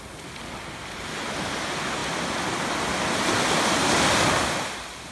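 A wave breaking and washing up a sandy beach: a rushing hiss that builds for a few seconds, peaks about four seconds in, then dies away.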